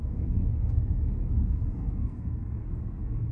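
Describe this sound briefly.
Steady low rumble of a moving car heard from inside its cabin: road and tyre noise with the car's running gear, no distinct events.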